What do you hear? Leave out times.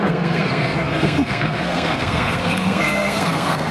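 Rally car engines running hard through gravel corners, with loose gravel crunching and spraying under the tyres.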